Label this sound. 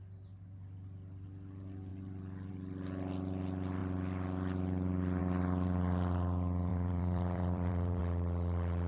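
propeller aircraft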